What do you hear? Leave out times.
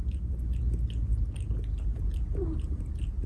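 Cat lapping water from a bowl with its tongue.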